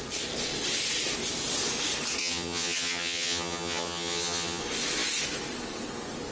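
Large sheet of painting paper rustling and crackling as it is lifted and turned round on the table, with a few sharp crinkles about two to three seconds in. A steady low room hum sits underneath.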